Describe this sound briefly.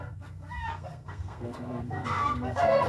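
Chickens clucking, with a rooster crowing, over a steady low rumble.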